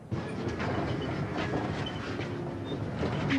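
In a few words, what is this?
vehicle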